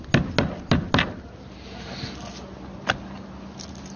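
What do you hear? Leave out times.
Metal meat tenderizer mallet pounding slices of raw meat on a wooden cutting board.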